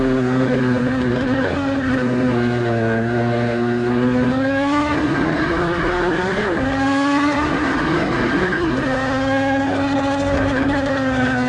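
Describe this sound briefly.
Pit bike engine heard onboard while lapping, running hard and loud. Its pitch sags and climbs back several times as the rider eases off and accelerates again.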